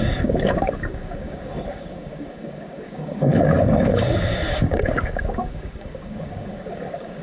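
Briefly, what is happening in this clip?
Scuba diver breathing through a regulator underwater.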